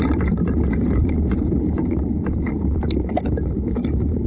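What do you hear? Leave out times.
Mountain bike rolling along a rough dirt track: a steady low rumble of tyres and wind on the microphone, with scattered clicks and rattles from the bike and loose stones.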